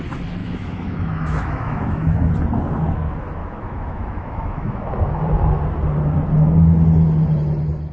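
City street traffic: a motor vehicle's engine hum that swells twice over general road noise, fading out at the very end.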